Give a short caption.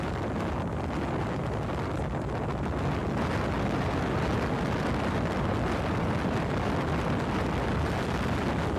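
A cruise boat's engine running steadily while under way, mixed with wind buffeting the microphone.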